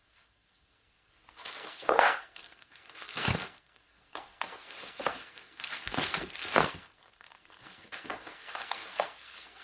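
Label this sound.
plastic bag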